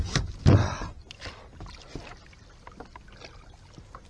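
Knocks and a heavy thump against a plastic Hobie fishing kayak's hull as an angler handles his rod and landing net during a fish fight, loudest about a second in, followed by faint scattered clicks.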